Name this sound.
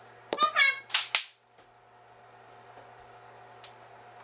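clap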